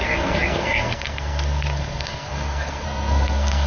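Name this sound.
ducks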